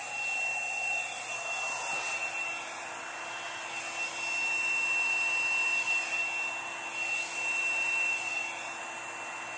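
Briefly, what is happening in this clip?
Small handheld hair dryer running steadily, blowing air onto wet acrylic paint to push it across the canvas, with a constant high motor whine over the rush of air.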